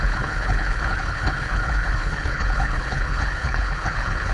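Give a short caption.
Junak motorcycle engine running steadily at cruising speed, mixed with wind and road noise.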